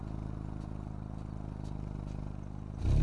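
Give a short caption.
Mazda MX-5's inline-four through its stock exhaust, running at low revs.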